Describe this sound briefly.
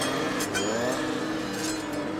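Two-stroke clearing saws (brush saws) running. One revs up and down over and over as it cuts through brush, over another engine held at a steady speed.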